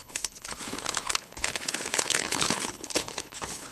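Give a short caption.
Paper and plastic packaging crinkling and rustling as a box is unpacked by hand, with small clicks and knocks of cardboard.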